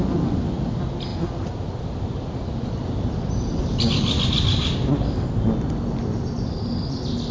Ottignies-Louvain-la-Neuve, Belgique - One hour in the crazy life of a dung
Process is simple. I was walking in the Lauzelle forest. I found the place uninteresting mainly because of the quite crowded people here, and also the motorway far distant noise. But, wind in the trees was beautiful. I encontered an horse and... a big dung fall onto the ground. The flies went immedialtly on it. I put the two microphones into the hot poop and all was made, that's all I can say. It's like that, on a hot and lazy public holiday, walkers saw a stupid guy recording a dung during an hour !
25 May 2017, ~15:00